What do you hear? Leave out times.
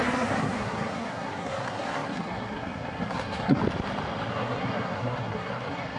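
Diesel engines of a Hitachi Zaxis 170W wheeled excavator and a Mercedes Actros dump truck running steadily.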